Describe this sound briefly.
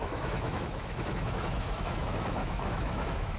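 Pakistan Railways SGMU-30 diesel locomotive hauling a passenger express through the station at speed.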